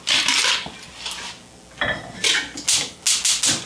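Gas range burner igniter clicking, about three sharp clicks a second, as a burner knob is turned to light it; the clicking starts about two seconds in. Before it come a couple of softer knocks.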